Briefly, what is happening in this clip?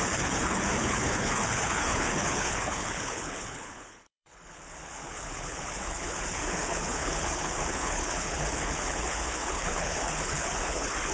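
Steady rushing of creek water flowing over stones.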